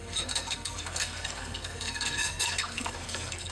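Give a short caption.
Dishes being washed by hand at a farmhouse sink: tap water runs and splashes while a stainless saucepan, a plastic colander, spoons, a cutting board and a bowl knock and clatter against each other and the sink. The clatters come in irregular clusters over the steady rush of the water.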